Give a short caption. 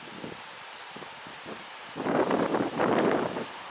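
ED9MK electric multiple unit passing by on the rails.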